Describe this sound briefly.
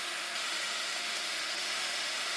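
A 1995 Briggs & Stratton 12.5 hp engine on a rear-engine riding mower runs steadily and is really loud. The owner believes the muffler's baffles are gone.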